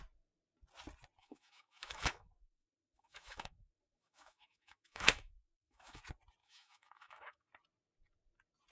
Sound effects > Objects / House appliances
Picking up and dropping a small sketchbook on a countertop multiple times.